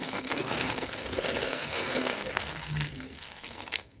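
Plastic piping bag crinkling as it is handled and lifted out of a mug, a dense crackle of thin plastic that dies away near the end.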